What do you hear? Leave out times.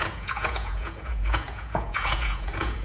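Ice being bitten and chewed close to the mouth: a dense run of crackling, crunching snaps.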